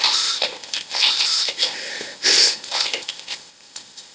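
Baitcasting reel being cranked by hand, winding fishing line onto its spool in uneven spurts of clicking and rustling that stop a little before the end.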